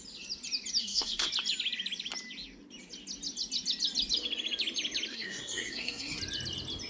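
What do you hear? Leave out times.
A songbird singing.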